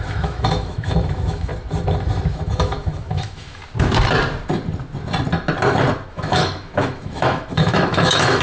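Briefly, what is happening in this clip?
A ratcheting screwdriver backs out the single screw of a chrome bathtub overflow cover.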